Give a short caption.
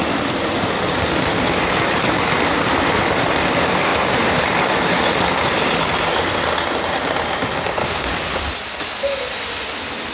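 Model train wheels running on the layout's track, a steady rolling rattle.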